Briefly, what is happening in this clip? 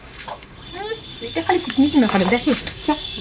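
A baby softly whimpering and fussing in short, broken cries.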